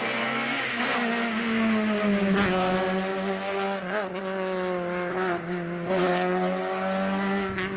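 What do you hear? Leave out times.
Race car engines driven hard, one competition car after another on a hillclimb road, each pulling up through the revs and dropping back at gear changes.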